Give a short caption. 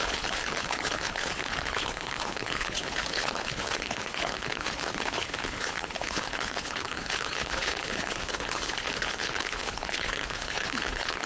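Steady rain pattering on an umbrella overhead: a constant hiss dotted with many close, separate drop ticks.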